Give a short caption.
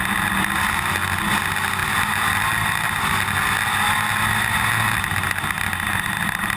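IMCA stock car's V8 engine racing, heard from inside the cockpit along with a steady rattle. The engine pitch rises and falls over and over as the driver gets on and off the throttle.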